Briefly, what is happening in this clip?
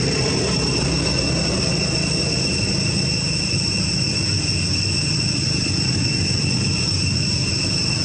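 A steady, unbroken high whine holding two pitches, typical of a chorus of forest insects, over a continuous low rumble.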